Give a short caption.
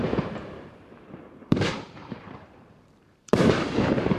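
Burn Pit (JL1743) firework cake firing aerial shots.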